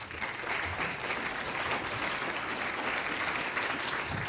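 Lecture-hall audience applauding steadily, starting suddenly and fading out near the end.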